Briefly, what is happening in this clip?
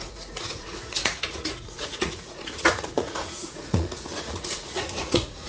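Cardboard product box being opened by hand and its packaging handled: scattered light clicks, scrapes and rustles of cardboard and paper.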